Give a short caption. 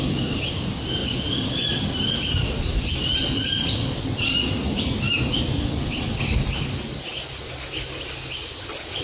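Birds calling.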